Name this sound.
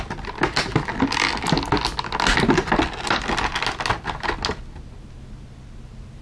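plastic packaging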